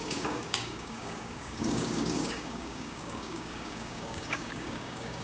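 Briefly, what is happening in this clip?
Kitchen faucet running in a steady stream into a stainless steel sink as a spoon is rinsed under it, with a few sharp knocks.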